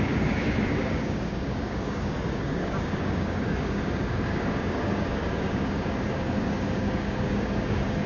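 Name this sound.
crowd ambience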